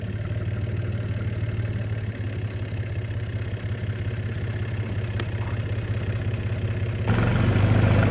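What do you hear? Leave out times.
Universal 445 DT tractor's diesel engine running steadily as the tractor drives through muddy ground.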